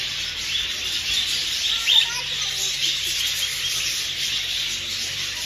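A flock of budgerigars chattering and chirping continuously, a dense high twittering with one louder chirp about two seconds in.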